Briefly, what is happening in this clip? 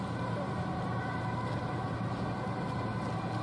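Ambulance siren sounding over road traffic and engine noise.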